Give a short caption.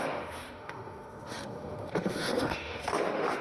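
Skateboard tricks on concrete and paving: repeated sharp clacks of the deck and wheels striking the ground as the board is popped and landed, with rolling wheel rumble in between.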